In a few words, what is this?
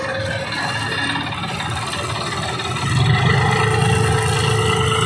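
tractor engine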